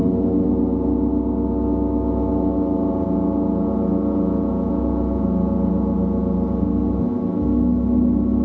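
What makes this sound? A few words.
gong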